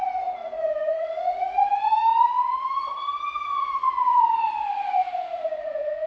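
Ambulance siren passing, a slow wail that falls and rises twice, sweeping between a low and a high pitch about every two and a half seconds.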